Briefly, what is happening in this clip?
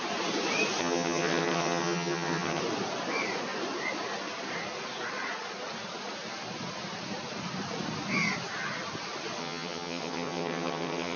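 Small sea waves breaking and washing up a sand beach, a steady surf that swells and eases. A few short high calls sound over it.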